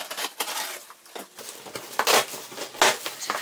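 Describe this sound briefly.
Cardboard shipping box being opened by hand: scattered scrapes, rustles and tearing of tape and cardboard.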